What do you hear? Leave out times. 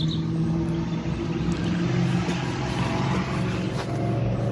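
A steady low engine-like hum whose pitch shifts slightly a few times.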